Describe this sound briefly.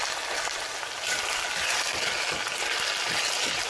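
Finely chopped onions frying with a steady sizzle in a stainless steel saucepan, their water cooked off.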